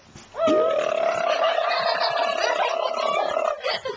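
A child's long, loud yell that rises in pitch about half a second in and is then held at one pitch for about three seconds before breaking off.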